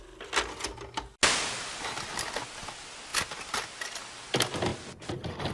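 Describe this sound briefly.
A VCR taking in a VHS cassette: a run of plastic clicks and clunks from the loading mechanism.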